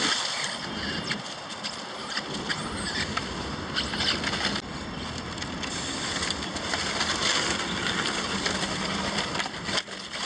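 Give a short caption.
Radio-controlled car with a brushless electric motor driving and sliding over loose dirt, mixed with wind noise on the microphone.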